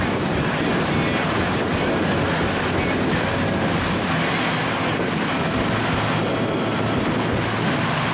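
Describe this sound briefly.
John Deere combine running steadily as it direct-cuts canola with a draper header, with wind on the microphone.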